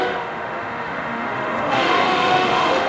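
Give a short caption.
Nathan K3HA five-chime air horn on an approaching Union Pacific locomotive, sounding in blasts.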